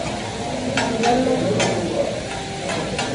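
Metal spatulas clinking and scraping on a hot teppanyaki griddle while meat and shrimp sizzle, with several sharp clinks over the steady hiss.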